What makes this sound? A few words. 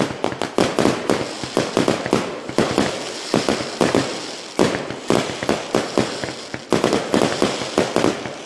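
fireworks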